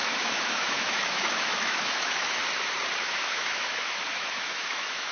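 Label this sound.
stream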